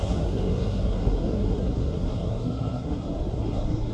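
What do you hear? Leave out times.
Busy road traffic with tour coaches and motorcycles passing close. Their engines and tyres make a steady low rumble, muffled because the microphone is covered by the camera's casing.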